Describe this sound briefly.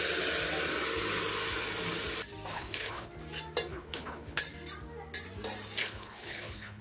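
A long metal ladle stirring and scraping in a steel pressure cooker of onions, spices and cashews frying in ghee, with repeated clinks against the pot.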